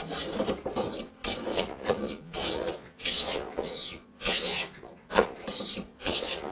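Hand plane cutting shavings off a walnut blank in a run of quick strokes, a little faster than one a second, each stroke a short rasping hiss of the blade through the wood.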